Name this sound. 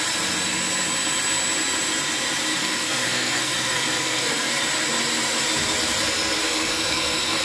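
band saw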